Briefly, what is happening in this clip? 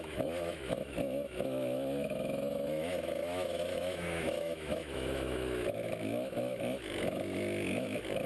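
Dirt bike engine revving up and down as the throttle opens and closes.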